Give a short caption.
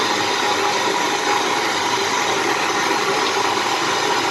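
Handheld butane torch burning with a steady hissing roar as its flame heats a metal crucible to melt silver.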